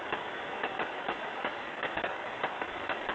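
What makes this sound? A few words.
keyboard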